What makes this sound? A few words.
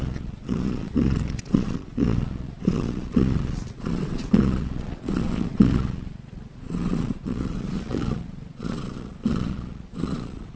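cat purr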